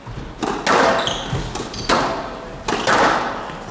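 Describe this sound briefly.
Squash ball struck by rackets and smacking off the front wall and glass side walls through a long rally.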